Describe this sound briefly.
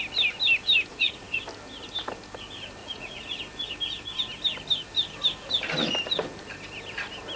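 Muscovy ducklings peeping.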